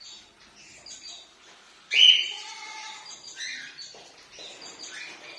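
Sun conures chirping and chattering in short high calls, with one loud harsh call about two seconds in.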